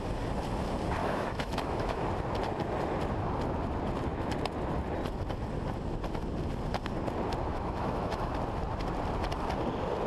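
Loud, steady wind rushing over a helmet camera's microphone during a parachute descent, with scattered sharp ticks throughout.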